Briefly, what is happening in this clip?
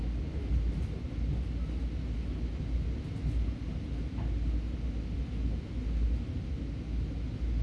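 Steady low rumble of a Long Island Rail Road electric commuter train heard from inside the passenger car as it rolls along the track.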